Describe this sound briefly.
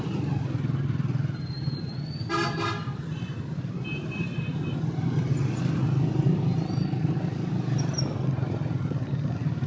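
Busy city-street traffic heard from a moving motorbike: a steady engine and road drone, with vehicle horns honking at several points.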